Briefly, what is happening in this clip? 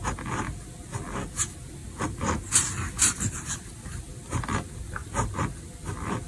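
Fine-tip ink pen scratching across a paper tile in many short, quick strokes at an uneven pace, quiet.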